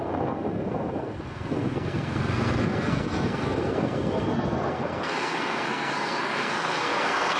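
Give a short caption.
Road and wind noise from riding in a car through light traffic.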